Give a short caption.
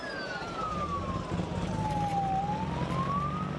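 A siren wailing.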